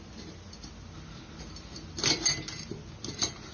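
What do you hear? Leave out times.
Metal parts of a ceiling-lamp frame clinking and clattering as they are handled and fitted together.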